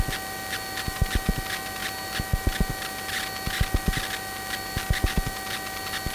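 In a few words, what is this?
intercom noise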